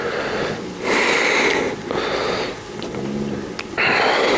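Heavy, labored breathing close to the microphone: two loud breaths, about half a second in and again about three and a half seconds in, with a brief low hum between them. It is the panting of someone tired from climbing steeply uphill on foot.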